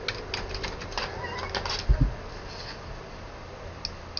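Computer keyboard typing: a quick run of key clicks over the first two seconds, a single low thump just after two seconds, and two more key clicks near the end as the command is entered.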